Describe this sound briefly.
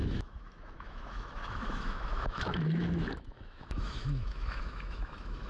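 Seawater splashing and sloshing against a head-mounted GoPro while bodysurfing, with small waves breaking around it and wind buffeting the microphone.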